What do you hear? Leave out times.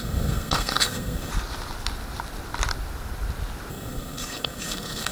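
Light, scattered crackling and crunching of dry twigs and leaves.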